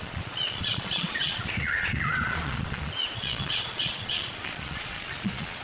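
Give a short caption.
Forest birds singing.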